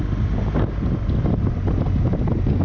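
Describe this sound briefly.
2018 BMW R 1200 GS's boxer-twin engine running under way, its pitch rising and falling a few times with the throttle, heard through heavy wind noise on the microphone.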